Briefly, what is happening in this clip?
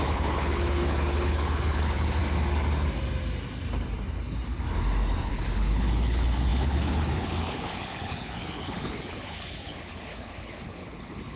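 2000 Mack CH613 tandem tanker truck's diesel engine running as the truck pulls away and drives past.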